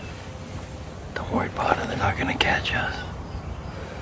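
A man's voice whispering a short phrase, lasting under two seconds, over faint outdoor background.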